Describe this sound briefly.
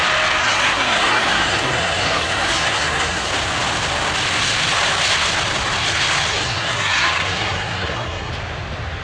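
Boeing 777-9's twin GE9X turbofans running at takeoff thrust as the airliner accelerates down the runway and lifts off.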